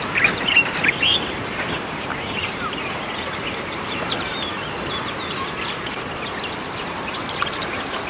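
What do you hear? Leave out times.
Riverside birdsong, with many small birds chirping throughout.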